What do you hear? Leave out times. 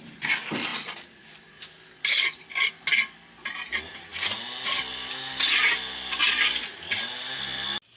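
Metal trowel scraping and tapping on bricks and wet cement mortar.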